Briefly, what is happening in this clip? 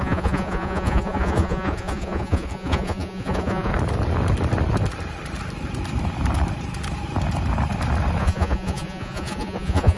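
Wind buffeting the microphone and a motorcycle running alongside, over a rapid clatter from a water buffalo's hooves and a wooden racing cart on the paved road.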